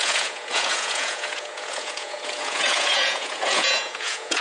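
Hands working under a motorcycle's plastic rear tail panel fitting a saddle bag stay: plastic scraping and rustling with small metal hardware clicking and clinking, loudest about three seconds in.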